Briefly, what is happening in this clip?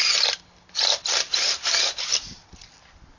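Cordless drill with a step bit boring through the top of an aluminium beverage can.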